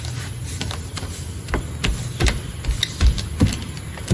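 A string of sharp clicks and soft thumps from hands working a car door and its rubber window trim, over a steady low hum. The clicks begin about halfway through and come irregularly.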